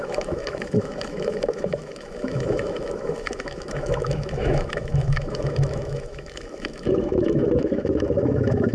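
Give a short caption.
Water splashing and gurgling close to the microphone.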